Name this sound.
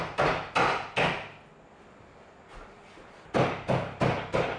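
wall panel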